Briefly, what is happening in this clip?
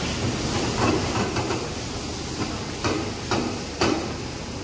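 Food frying in a pan over a gas burner with a steady sizzling hiss, while a metal ladle scrapes and knocks against the pan about half a dozen times at uneven intervals.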